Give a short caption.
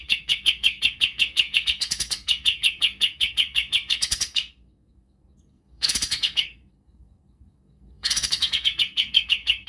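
Kapas tembak bulbul singing its coarse, tightly packed rattling trill (besetan rapat kasar).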